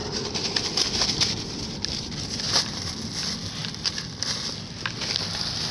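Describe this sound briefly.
Steady road and engine noise inside a moving car.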